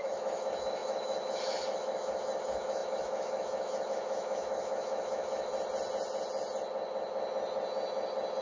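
A steady electric hum from the radio-controlled timber trailer's hydraulic loader crane as its boom is raised.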